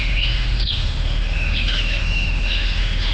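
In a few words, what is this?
songbird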